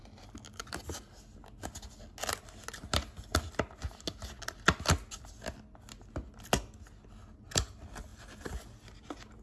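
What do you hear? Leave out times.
Cardboard pizza box handled and torn open by hand: a long run of sharp crackles, taps and scrapes of card, coming in bunches.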